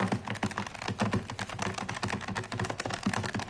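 Desktop calculator keys punched rapidly by hand, a fast, uneven run of small plastic clicks.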